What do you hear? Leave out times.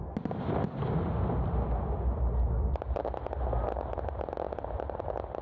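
Fireworks display: aerial shells bursting in repeated bangs.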